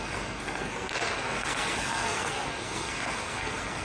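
Youth ice hockey play: a steady rink hiss of skate blades scraping the ice, with sharp clacks of sticks and puck, one about a second in and one near the end.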